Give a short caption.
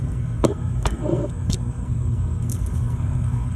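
A handful of light metallic clicks and rattles from a metal grabber tool being tugged while a desert hairy scorpion grips its jaws. Under them runs a steady low hum with a faint, steady high-pitched tone.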